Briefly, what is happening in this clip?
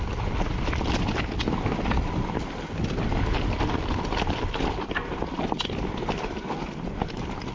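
Wind buffeting the microphone over a steady rumble of knobbly tyres on a rough, stony trail, with frequent rattling knocks from an electric mountain bike jolting over rocks.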